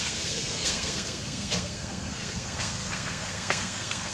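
Steady outdoor background noise with a low rumble, and a few faint clicks scattered through it.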